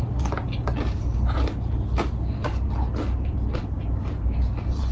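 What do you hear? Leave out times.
Close-miked chewing and mouth sounds of a person eating rice and fried chicken with the fingers, with many small irregular clicks and crunches, over a steady low hum.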